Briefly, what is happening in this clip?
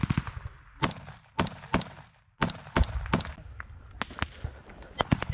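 Small-arms gunfire in a firefight: rifle shots, irregularly spaced, some single and some in quick strings of several.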